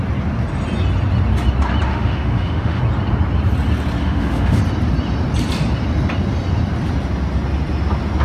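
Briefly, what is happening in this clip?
1948 PCC streetcar running along its rails: a steady low rumble with a few short knocks.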